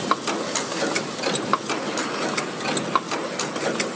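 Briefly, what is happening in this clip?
Automatic paper cup making machine running, its rotary forming turret and mechanisms making a fast, steady clatter of rapid clicks and knocks.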